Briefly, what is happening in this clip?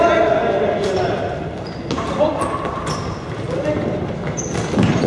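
Floorball game in a sports hall: players calling and shouting to each other over sharp clacks of plastic sticks and ball on the court floor, with the hall's echo.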